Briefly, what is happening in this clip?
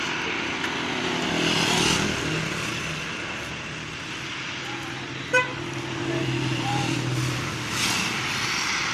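Road traffic.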